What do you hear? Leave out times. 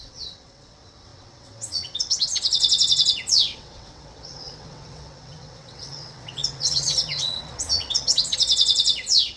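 Silver goldfinch × canary mule singing.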